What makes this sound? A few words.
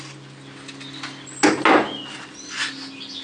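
grease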